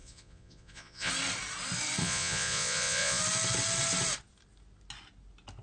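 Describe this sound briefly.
Cordless drill/driver unscrewing the long through-bolts of a washing machine motor's housing.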